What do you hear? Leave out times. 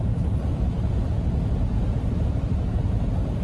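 Steady low drone inside a semi truck's cab at highway speed: engine and road noise running evenly.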